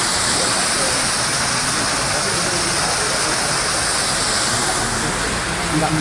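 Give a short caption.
Steady rushing hiss of flowing water from a shallow stream and a small waterfall, with indistinct crowd voices under it.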